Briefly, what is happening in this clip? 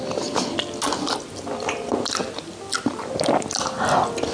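Close-miked eating sounds: chewing and biting of braised pork and rice eaten by hand, in irregular moist clicks.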